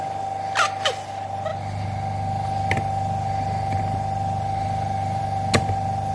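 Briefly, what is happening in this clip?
1947 ADE Swedish model steam engine running on compressed air instead of steam.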